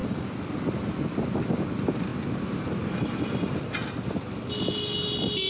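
Riding a motorcycle through city traffic: steady engine and road noise. Near the end a vehicle horn sounds for about two seconds, its pitch stepping slightly partway through.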